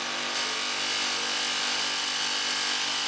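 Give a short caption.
Air-conditioner compressor of a homemade ice-making refrigeration unit running steadily, with a constant hum and an even hiss.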